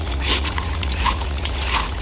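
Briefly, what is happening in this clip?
Shredded raw cabbage salad being tossed with silicone-tipped tongs in a large bowl: crisp rustling and crunching of the cabbage.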